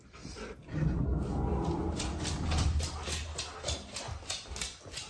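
A husky's claws clicking on a wooden floor as it walks, about three to four clicks a second. Before that comes a low rumble, most likely the dog grumbling.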